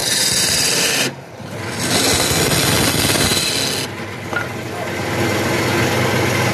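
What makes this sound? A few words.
wood lathe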